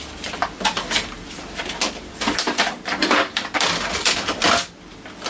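Plastic clicks and knocks of a Canon 337 toner cartridge being worked loose and pulled out of a Canon MF241d laser printer: a string of irregular sharp clicks.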